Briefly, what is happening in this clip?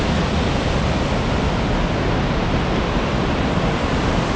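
Mountain creek rushing over rocks and small falls in a narrow rock gorge, a steady loud wash of white water.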